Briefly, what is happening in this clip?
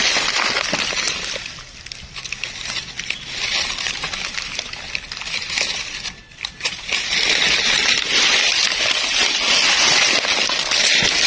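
Dry leaf litter rustling and crackling as someone moves through it, in long spells of dense crackle.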